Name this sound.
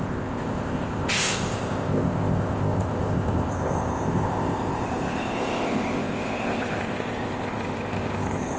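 air brake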